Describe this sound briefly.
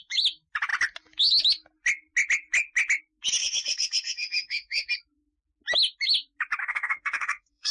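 Female greater green leafbird (cucak hijau) calling: a loud, rapid run of short sharp chirps and whistled notes.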